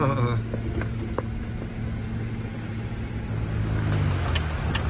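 Vehicle engine running steadily while driving, a low drone with road noise, and a few light ticks near the end.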